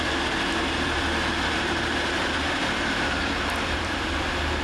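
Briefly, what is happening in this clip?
Two coupled British Rail Class 185 diesel multiple units passing and pulling away, a steady diesel rumble with wheel and rail noise.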